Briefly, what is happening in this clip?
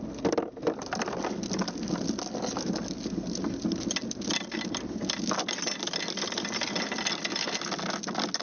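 Noise on board a motorboat.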